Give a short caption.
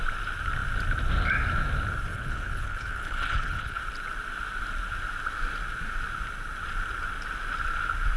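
Sea water lapping and sloshing around a camera held at the water's surface, over a steady hiss.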